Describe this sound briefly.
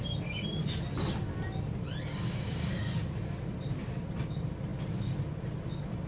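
Cabin noise inside a Wright Axcess Floline single-deck bus: a steady low engine and road rumble.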